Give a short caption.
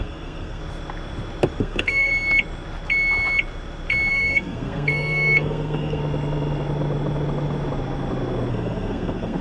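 Minivan power liftgate closing.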